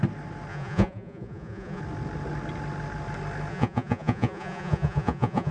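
Machine gun on an M1 Abrams tank's turret firing: a burst that ends just as the sound begins, a single shot about a second in, then rapid bursts of about nine rounds a second over the last two seconds. The tank's engine runs steadily underneath.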